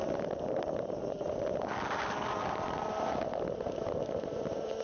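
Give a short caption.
Rotax Max 125cc single-cylinder two-stroke kart engine heard onboard, revving up and down as the kart slows for corners and accelerates out, its pitch falling and rising several times. A steady rush of wind and spray noise runs underneath.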